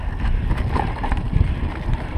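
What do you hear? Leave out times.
A 2016 Trek EX9 29 full-suspension mountain bike being ridden along a dirt trail: a steady heavy rumble of wind and tyre noise with the bike's rattle and scattered knocks over rough ground.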